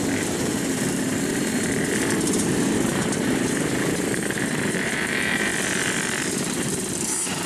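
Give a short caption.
Several Yamaha RX King two-stroke single-cylinder motorcycles riding past at low speed with their throttles blipped again and again.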